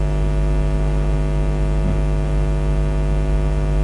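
Steady electrical mains hum with many even overtones, unchanging throughout.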